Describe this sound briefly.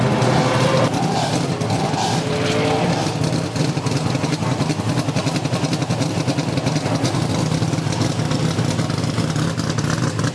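A Super Late Model race car's V8 passes at speed.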